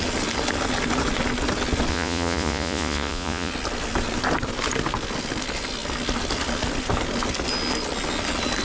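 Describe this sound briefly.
Mountain bike rolling over rough, rocky trail on Maxxis Forekaster 29x2.20 tyres at low pressure: steady rear-hub freewheel ratchet buzz with tyre rumble and rattle, and a few sharp knocks from the bike over rocks.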